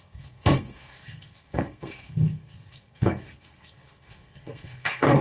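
Wooden rolling pin working a sheet of dough on a countertop: irregular soft thuds and knocks every second or so, with two sharper knocks close together near the end.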